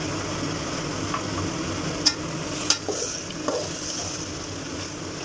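Chicken masala sizzling in a metal pot while a metal ladle stirs freshly added yogurt into it, with two sharp clicks of the ladle against the pot about two and three seconds in.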